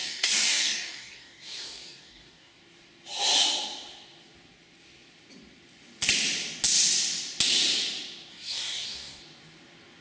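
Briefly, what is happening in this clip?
A karateka's forceful Goju-ryu sanchin-style breathing.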